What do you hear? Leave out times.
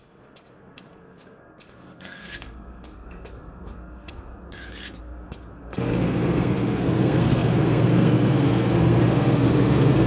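Soft eating noises from a cup of instant noodles: short clicks and slurps as noodles are eaten and the broth is drunk.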